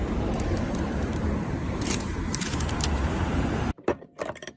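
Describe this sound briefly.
Steady rumbling road noise of a moving vehicle, with scattered light clicks and rattles.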